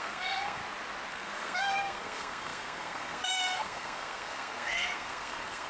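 Black-and-white kitten meowing four times, short high calls a second or so apart, the third the loudest.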